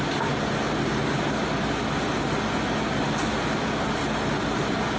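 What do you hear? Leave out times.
Steady fan hum, with a few faint light taps and clicks scattered through it as a thin wooden rail is fitted against plywood frames.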